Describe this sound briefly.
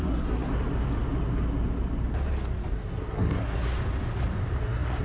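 Small boat's engine running with a steady low hum, cut off for a moment. It comes back with a broader rush of noise over the hum, as of the boat under way.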